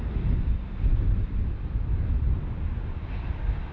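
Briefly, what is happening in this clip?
Turbofan jet engines of an Airbus A321neo during a windy landing attempt that turns into a go-around.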